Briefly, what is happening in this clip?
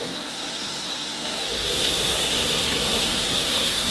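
Belt grinder running, with a steel axe head ground against the moving abrasive belt. The sound is continuous, and its level and tone change abruptly several times as the grinding passes change.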